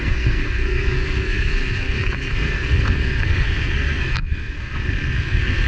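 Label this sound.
motorcycle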